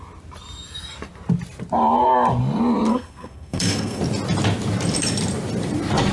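A German shepherd gives one wavering, whine-like vocal call about two seconds in, lasting about a second. After a sudden change a few seconds in, a rustling noise with scattered clicks and knocks follows.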